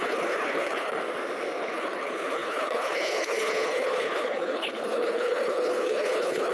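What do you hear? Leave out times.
City street traffic: car engines running and passing in a steady mix of engine hum and road noise, with hum lines rising and fading as vehicles go by.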